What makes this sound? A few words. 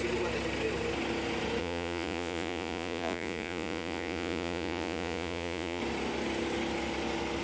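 vehicle engine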